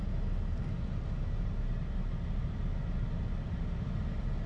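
Deep bass thumping from a truck's subwoofers, driven by a replacement 1600-watt amplifier and heard inside the cab as a steady heavy low rumble with almost no treble. The system is being tested after its speaker-box wiring was redone.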